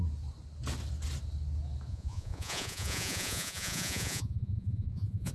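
Crinkling, rustling noise: two short bursts about half a second in, then a louder stretch lasting about a second and a half past the middle, over a low steady hum, with a few small ticks near the end.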